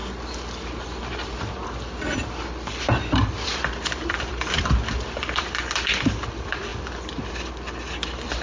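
Kitchen handling on a wooden cutting board while raw bacon pieces are gathered into a pile: quiet at first, then a pair of knocks about three and a half seconds in, followed by scattered light clicks and taps as a plate is picked up.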